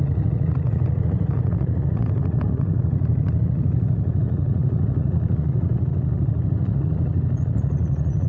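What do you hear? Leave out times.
Yamaha MT-07's parallel-twin engine idling steadily while stopped, with surrounding motorcycles and traffic running around it.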